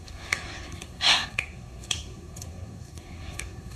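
A few faint, sharp clicks and taps, with a short breathy swish about a second in, over a steady low hum.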